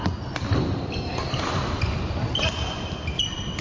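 Badminton play in a large indoor hall: several sharp racket-on-shuttlecock hits and short squeaks of court shoes on the floor, over a steady hall rumble.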